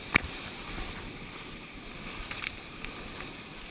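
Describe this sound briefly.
Sea kayak in the surf: paddle splashes over water and wind noise.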